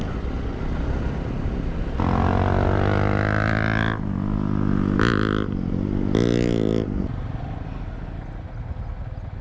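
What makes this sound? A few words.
motorcycle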